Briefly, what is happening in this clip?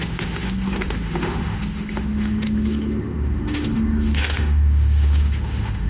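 Handling of a Bell Bullitt helmet's lining and chin strap: scattered sharp clicks of the metal double D-rings and light rustling of the strap and padding, over a steady low rumble.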